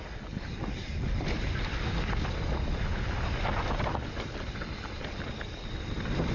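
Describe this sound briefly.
Wind rushing over the microphone of a mountain bike's action camera on a fast descent, mixed with the bike's tyre and rattle noise on a loose dirt trail.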